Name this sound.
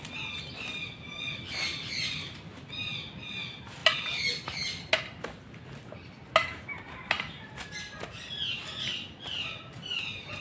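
stick strike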